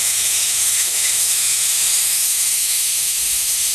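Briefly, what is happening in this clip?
Julienned potatoes sizzling steadily in hot oil in a kadai, freshly added for frying. A metal spatula scrapes and knocks against the pan a few times as they are stirred.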